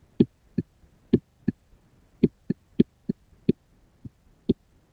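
About a dozen light clicks and taps, irregularly spaced, from writing by hand onto a screen, with near silence between them.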